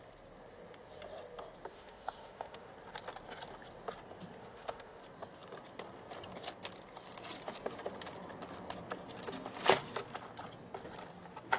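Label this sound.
dove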